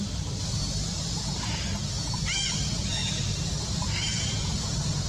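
Baby long-tailed macaque giving short, high-pitched cries, three times about a second and a half apart, each rising and falling in pitch: the distress calls of an upset infant. A steady low rumble lies underneath.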